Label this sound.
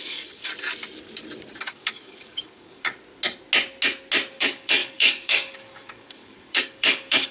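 ratchet wrench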